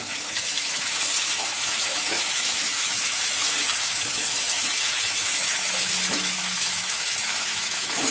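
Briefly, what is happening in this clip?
Potatoes and just-washed green peas sizzling steadily in hot mustard oil in a nonstick kadai, stirred with a silicone spatula, with a few sharp clicks of the stirring against the pan.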